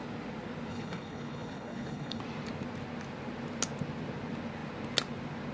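Small sharp clicks from handling metal lock tools and parts on a brass padlock, with two louder clicks about three and a half and four and a half seconds in, over a steady low hum.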